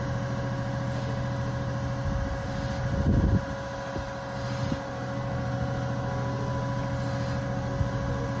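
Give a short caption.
Caterpillar hydraulic excavator's diesel engine running steadily as the boom and bucket move.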